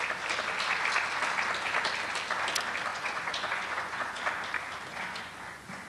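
Audience applauding, a dense patter of many hands clapping that starts at once and dies away about five and a half seconds in.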